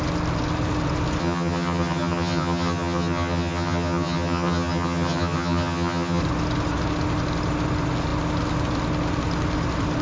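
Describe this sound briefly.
Tractor engine running steadily at constant speed, with a steady tone that does not change.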